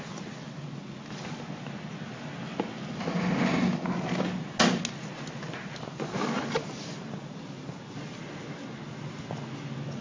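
Plastic fashion dolls being moved about by hand, rustling and knocking lightly against each other, with one sharp knock about halfway through.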